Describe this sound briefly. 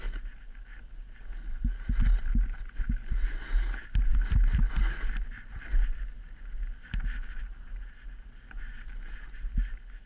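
Snowboard riding down steep powder, heard through a head-mounted action camera. There is a steady rush of wind and snow noise, broken by repeated low thumps and knocks as the board hits and turns through the snow.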